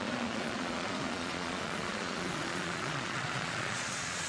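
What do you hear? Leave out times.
MP59 rubber-tyred Paris Métro train pulling into the platform and slowing to a stop.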